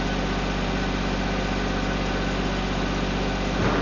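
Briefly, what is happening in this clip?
John Deere compact tractor's engine idling steadily.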